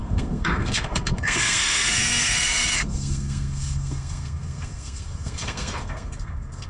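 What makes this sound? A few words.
drill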